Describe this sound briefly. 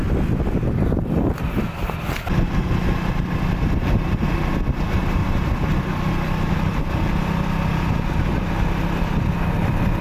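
Motorcycle being ridden along a road: steady engine and wind and road noise.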